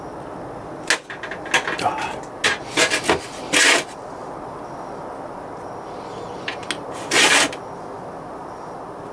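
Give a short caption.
Handling sounds of a 3D-printed plastic pattern being worked loose and lifted out of a packed sand casting mould.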